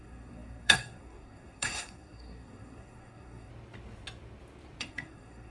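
Spoon and dishes clinking during a meal: a sharp clink about half a second in, a short clatter about one and a half seconds in, then a few lighter taps against a plate and steel bowl.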